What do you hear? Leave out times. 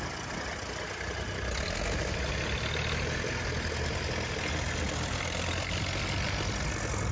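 Vintage tractor engines running as tractors drive past in turn, among them a Massey Ferguson 135 and a grey Ferguson TE20, their engine note swelling and fading as they pass.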